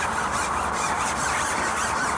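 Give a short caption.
A carbon fishing pole being handled and pushed back out over the water, giving a run of short scratchy rubbing sounds with a few sharp clicks, over a steady background hiss.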